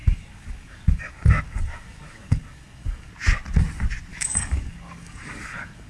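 Two dogs playing and tussling on a cushioned dog bed: a run of soft scuffles and sudden low thumps, the loudest about a second in.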